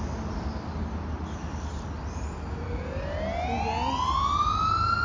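Electric RC race car's motor whining, rising smoothly in pitch from about three seconds in as the car speeds up and peaking near the end, over a steady low rumble.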